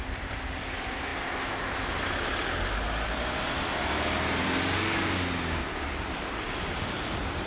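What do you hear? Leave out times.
Road traffic passing.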